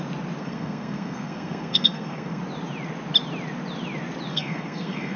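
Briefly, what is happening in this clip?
Northern cardinals calling.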